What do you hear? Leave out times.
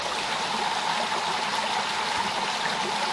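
Forest stream running steadily, a continuous rushing of water, with a few faint ticks now and then.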